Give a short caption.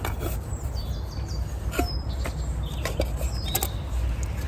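Scattered light clinks and knocks of metal camping cookware as a pot is pulled from a fabric stuff sack and a nested mug is separated from it, over a steady low outdoor rumble.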